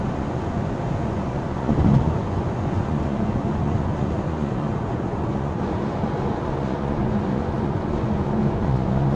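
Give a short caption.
Highway road and wind noise inside a Tesla Model Y's cabin at 75 mph: a steady low rumble from the tyres and air.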